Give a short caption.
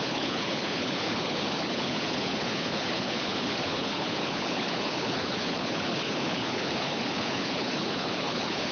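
Whitewater rapids rushing over rocks: a steady, even wash of water noise.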